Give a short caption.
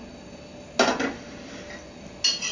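Kitchen clatter: metal pots, pans and utensils knocking and scraping in scattered clanks.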